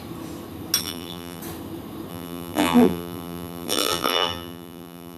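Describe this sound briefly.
Square ceramic dishes clattering as one is set down onto a stack.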